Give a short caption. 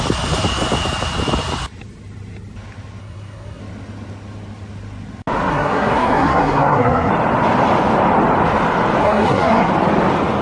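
Turboprop aircraft engines heard in a string of short field recordings joined by abrupt cuts. First comes an Embraer EMB-120's propellers droning steadily at a low pitch. It ends in a steady rushing engine noise from a twin turboprop on approach to land.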